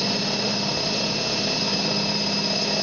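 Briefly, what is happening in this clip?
Power drill running steadily with a high whine, its oiled bit boring a hole through the metal floor of a pickup truck bed.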